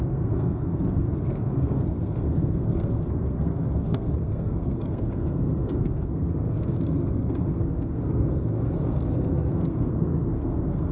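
Steady low road and engine rumble heard from inside the cabin of a car driving at speed.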